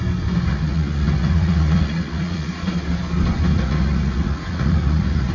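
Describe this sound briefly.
Kubota tracked rice combine harvester's diesel engine running steadily as the machine cuts and threshes rice, a constant low hum with a few brief dips in level.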